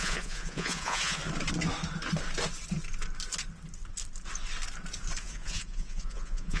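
Footsteps on gritty sandstone slickrock: an irregular run of crunching and scuffing steps.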